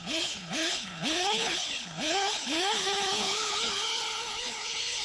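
Small two-stroke petrol engine of an RC buggy being revved: a string of quick throttle blips, each a sharp rise in pitch, then longer revs, then held at high revs with a steady note as the buggy drives off.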